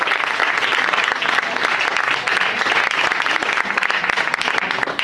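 Audience applauding, a dense patter of many people clapping that thins out at the very end.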